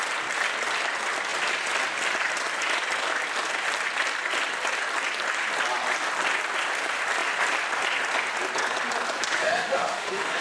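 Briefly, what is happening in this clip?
A church congregation applauding, a dense, steady clapping of many hands held up throughout.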